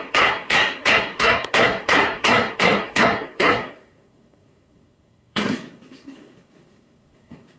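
A hammer striking wood in a fast, even run of about a dozen blows, roughly three a second, each with a short ringing decay. It stops, and then a single heavier knock comes about five and a half seconds in, followed by a few faint knocks.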